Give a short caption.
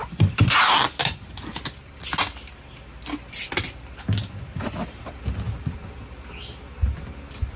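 Clear packing tape pulled off the roll in a string of short rips around a cardboard box, with rubbing and knocks as the box is turned and the tape pressed down.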